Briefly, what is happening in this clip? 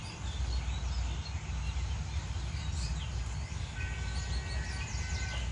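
Outdoor rural ambience: small birds chirping on and off over a steady low rumble.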